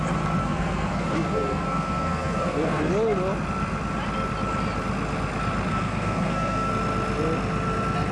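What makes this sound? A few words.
tractor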